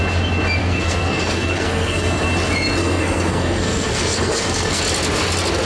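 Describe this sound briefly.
Rocky Mountaineer passenger cars rolling through a level crossing: a steady deep rumble with thin, high wheel squeal.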